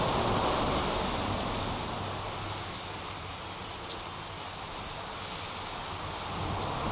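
Steady hiss of rain falling, with a few faint ticks like drops.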